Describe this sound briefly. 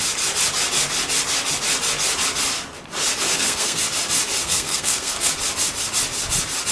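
Fibreglass canoe hull being hand-sanded with a soft foam block wrapped in 100-grit sandpaper to fair cured resin repairs: quick, even back-and-forth strokes. They come in three spells.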